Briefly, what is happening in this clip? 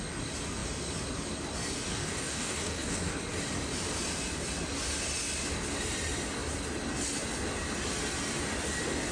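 Cars of a Union Pacific intermodal freight train rolling past: a steady, loud rumble of wheels on rail that stays at one level throughout, with a thin high tone over the top.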